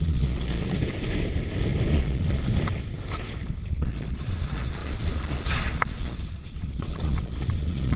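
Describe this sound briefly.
Wind rushing over a camera microphone during a fast downhill run on snow.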